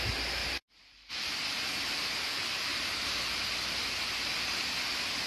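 Steady hiss-like background noise, broken by a half-second drop to silence about half a second in.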